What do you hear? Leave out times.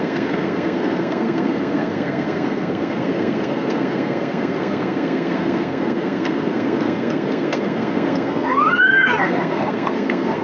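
Steady cabin noise of a Boeing 767-300 airliner on its landing approach, engines and airflow heard from a window seat.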